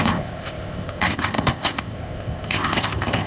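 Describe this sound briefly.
Steel spatula clattering and scraping against an omelette pan and steel bowls, in quick irregular clicks, as an omelette is cooked and slid out of the pan. A steady low rumble runs underneath.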